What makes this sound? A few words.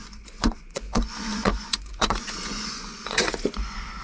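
impacts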